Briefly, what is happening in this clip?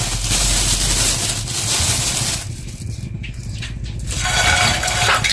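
Fish-paste cakes frying in hot oil in a frying pan, the oil crackling and spattering with many small pops.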